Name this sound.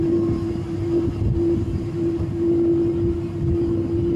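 bus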